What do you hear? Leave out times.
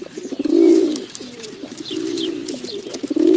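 Small birds chirping in quick repeated high notes over a steady low hum.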